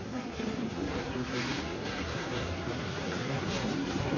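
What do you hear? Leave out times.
Freight train rolling past, its wagon wheels clattering over the rails in a steady run of clicks.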